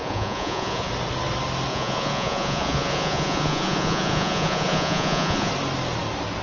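Subaru Impreza hatchback 1.5i's flat-four boxer engine heard at the tailpipe, revved up over about a second, held steady at raised revs for about five seconds, then let back down toward idle near the end.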